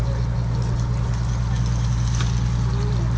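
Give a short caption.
Fishing boat's engine running steadily, a low even drone.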